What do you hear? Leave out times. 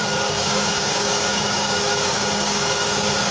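Large cooling fan of an IBM server power supply running steadily at speed, a loud even rush of air with a constant hum and whine, while the repaired supply is powered up and driving its test load.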